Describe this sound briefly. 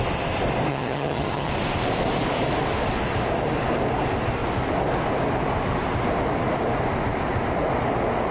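N700A Shinkansen train departing and running past close by: a steady rushing rumble of wheels on rail that grows a little as it gathers speed.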